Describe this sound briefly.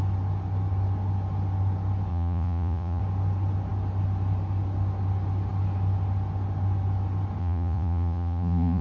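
Domestic cat purring steadily close to the microphone while being petted, a continuous low rumble with a faint steady tone alongside.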